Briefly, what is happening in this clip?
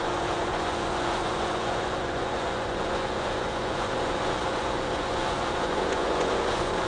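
Ural Retro sidecar motorcycle's air-cooled flat-twin engine running steadily at highway cruising speed, over a constant hiss of wind and road noise.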